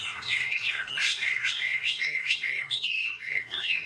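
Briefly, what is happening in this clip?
Caged Chinese hwamei singing. It gives two long whistled notes.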